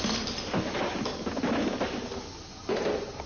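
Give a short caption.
A busy run of knocking and clattering impacts.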